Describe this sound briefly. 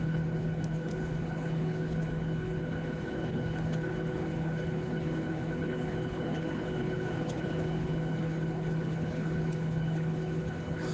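Boeing 737 jet engines at taxi power heard from inside the passenger cabin: a steady hum with several held tones over a constant rush of noise.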